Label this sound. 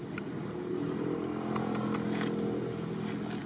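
vehicle engine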